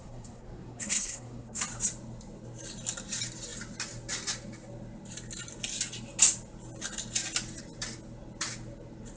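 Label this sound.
kitchen utensils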